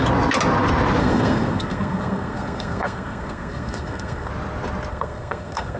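Scattered sharp metallic clicks and clinks of hand tools and parts being handled during engine-bay reassembly: a few close together at the start, single ones in the middle, and two more near the end.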